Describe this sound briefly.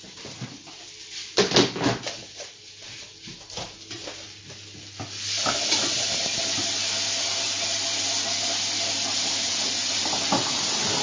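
Food being stir-fried in a frying pan with a wooden spatula: scattered clatter and scraping of the spatula in the pan.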